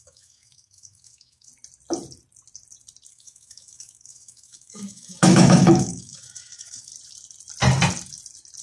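Sliced mushrooms sizzling and bubbling in their juices in a frying pan, with a steady hiss. A wooden spatula stirs them, with a few louder knocks and scrapes on the pan; the loudest comes about five and a half seconds in.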